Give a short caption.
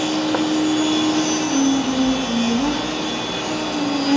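Bamboo flute holding a long, low, slow note in an unmetred classical Indian opening.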